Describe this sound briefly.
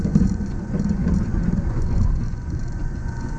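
Yamaman Yukarigaoka Line rubber-tyred people-mover train running on its concrete guideway, heard from the driver's cab: a low rumble with rattling, plus a steady high hum.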